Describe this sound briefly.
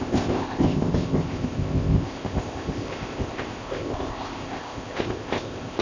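Mumbai local train running on the rails, a steady rumble with rattling, clattering wheel clicks.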